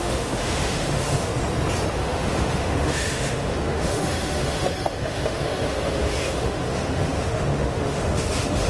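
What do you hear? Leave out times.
Freight train of autorack cars rolling past on a curve: a steady rumble of wheels on rail with high-pitched wheel squeal coming and going and some clickety-clack at the rail joints.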